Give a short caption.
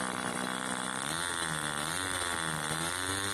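Enya SS30 two-stroke glow engine running on a test stand with its propeller turning.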